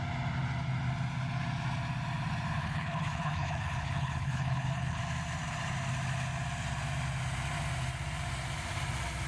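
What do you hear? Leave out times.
Diesel locomotives at the head of a freight train running past, a loud steady engine sound with a deep hum.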